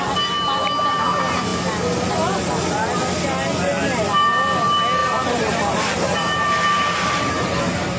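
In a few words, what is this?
warning horn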